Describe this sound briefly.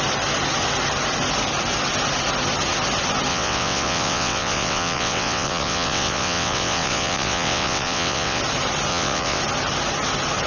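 Diesel engine of a portable sand dredger running steadily, a constant low hum under a continuous rushing hiss of sand-and-water slurry.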